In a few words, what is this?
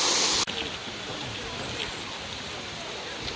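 waterfall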